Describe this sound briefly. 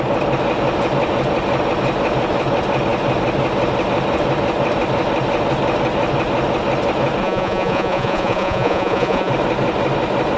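Large multi-cylinder stationary engine running steadily at idle, a loud even drone.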